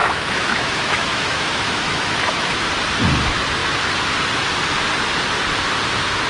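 Steady rush of water cascading down a dam's concrete spillway face, with a brief low thump about three seconds in.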